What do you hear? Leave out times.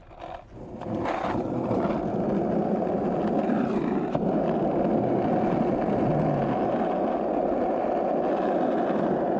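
Skateboard wheels rolling over rough pavement.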